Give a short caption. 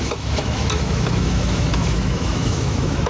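Metal spatula scraping and clanking against a large steel wok as fried noodles are stirred, with irregular sharp clicks over a steady low rumble.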